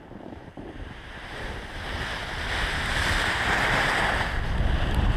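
Wind rushing over the microphone of a helmet camera, mixed with skis sliding over snow, growing steadily louder as a speedflyer accelerates downhill to launch the wing. Near the end it turns into heavy low buffeting.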